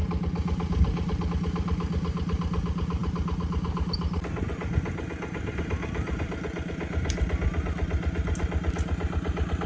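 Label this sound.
engine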